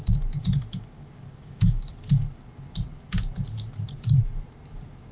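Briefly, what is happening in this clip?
Typing on a computer keyboard: irregular keystrokes in short runs separated by brief pauses.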